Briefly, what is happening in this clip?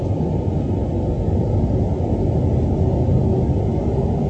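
Low, steady jet engine noise heard muffled from inside an airliner cabin, slowly growing louder.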